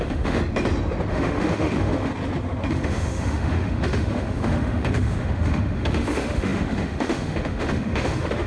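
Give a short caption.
Freight train of autorack and double-stack container cars rolling past close by: a steady rumble of steel wheels on rail with rapid, continuous clacking.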